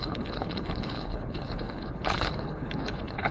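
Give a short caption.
Riding noise from a bicycle ride: wind rumbling on the camera microphone over tyre and road noise.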